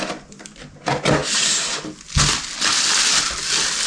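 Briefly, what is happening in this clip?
Plastic bubble-wrap bag crinkling and rustling as it is opened and pulled off a spinning reel.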